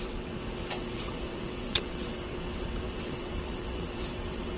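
Steady background hum with a thin high whine, with a few faint, scattered computer mouse clicks.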